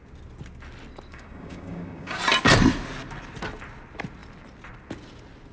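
A single heavy thump about halfway through, building briefly before it hits, followed by a few faint clicks.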